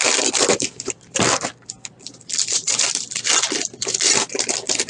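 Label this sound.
card pack wrapper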